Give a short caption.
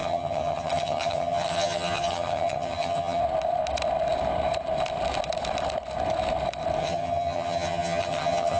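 Steady riding noise from a bicycle rolling over a sandy, grassy dirt track, picked up by a camera mounted on the bike: a constant rumble with a steady mid-pitched hum throughout and a few small knocks from the bumps.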